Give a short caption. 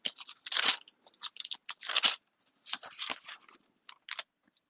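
Paper pages of a Bible being leafed through: quick, irregular rustling and flipping, with short pauses between page turns.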